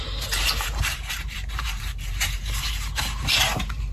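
Light scrapes and rustles of cardboard as a small kraft-paper box is opened and a teal reusable cotton swab case is slid out of it, with a louder scrape about three and a half seconds in.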